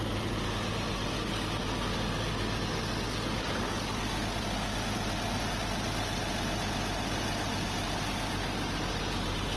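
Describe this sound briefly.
1951 Oliver 77 tractor's six-cylinder engine idling steadily, heard up close beside the hood.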